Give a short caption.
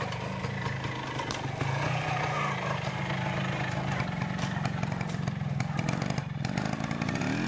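Vintage trials motorcycle engine running steadily under load.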